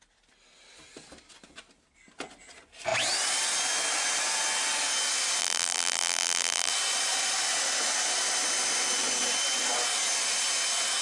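Portable band saw in a table stand switched on after a few light clicks about two and a half seconds in: its motor whine sweeps up as it spins up, then runs steady and loud, ready for rough-cutting a Kydex sheet.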